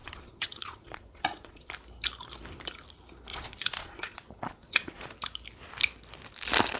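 Close-miked eating: chewing and wet mouth sounds of someone eating spaghetti, with irregular clicks and smacks and a louder crackly patch about six and a half seconds in.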